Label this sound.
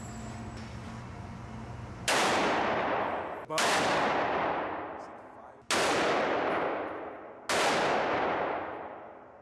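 gunshot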